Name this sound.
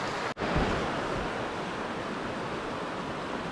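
river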